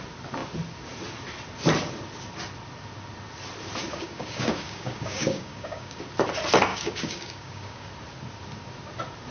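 Scuffling, bumps and thumps of a Siamese cat and a ferret play-fighting around and into a cardboard box on carpet, the box knocked and scraped in bouts: one about two seconds in, then clusters between about four and seven and a half seconds.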